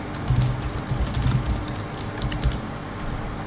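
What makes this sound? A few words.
keyboard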